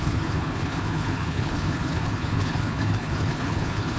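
Ninja Foodi multi-cooker's fan running steadily, a low hum with a hiss over it and a few faint ticks.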